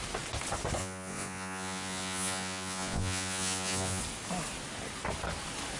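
Young black howler monkeys play-fighting, with scattered thumps and knocks as they tumble and grapple on the mat floor; the loudest comes about two and a half seconds in. A steady hiss runs underneath.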